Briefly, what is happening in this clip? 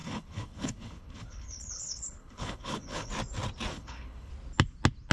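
Hand-sawing a log with a wooden frame saw: several runs of quick, even back-and-forth strokes, with a few sharp wooden knocks between them.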